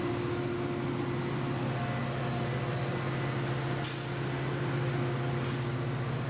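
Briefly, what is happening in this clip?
EMD F40PH-type diesel locomotive running past close by with a steady, even engine drone.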